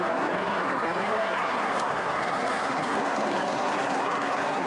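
Steady road traffic noise, an even rush of passing cars that holds at a constant level.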